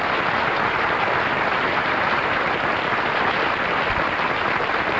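Studio audience applauding, a dense, even clapping that holds steady throughout.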